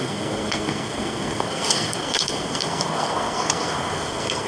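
Scattered light clicks and taps of small clock numerals and a glue bottle being handled and set down on a wooden clock face, irregular rather than rhythmic, with one sharper click a little past two seconds in.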